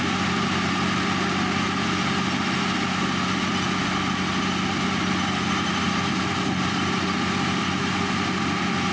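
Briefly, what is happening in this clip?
Diesel engine of heavy road-construction machinery running steadily at a constant speed, an even drone that does not rise or fall.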